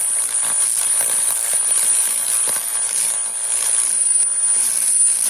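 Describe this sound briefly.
100 W pulsed laser cleaning machine ablating carbon deposits off engine valves in a cylinder head. It makes a dense, irregular crackling hiss over a steady high-pitched whine, swelling and fading.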